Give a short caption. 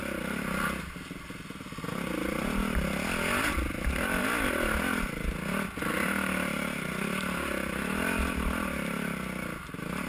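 Yamaha YZ250F dirt bike's four-stroke single-cylinder engine being ridden hard, revving up and down repeatedly as the throttle is worked, heard from a helmet-mounted camera. Scattered knocks and rattles from the bike over rough ground.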